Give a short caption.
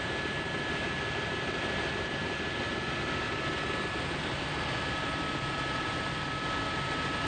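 Helicopter in flight heard from inside the cabin.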